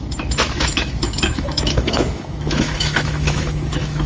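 Metal clicks and clinks of a propeller puller's frame and bolts being handled and seated on a boat propeller. A steady low hum joins a little past halfway.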